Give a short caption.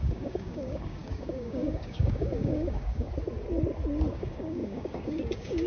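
A flock of domestic pigeons cooing, many overlapping coos throughout, over a low rumble.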